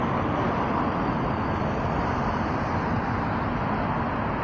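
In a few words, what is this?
road traffic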